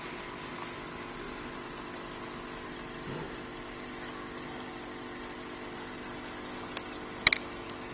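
Steady mechanical hum made of several low steady tones, with a faint click about six and a half seconds in and a sharp, louder click just after.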